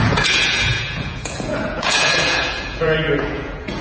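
Steel sidesword and buckler clashes during sparring: three sharp metallic strikes, one at the start, one about half a second later and one about two seconds in, each ringing briefly and echoing in a large hall.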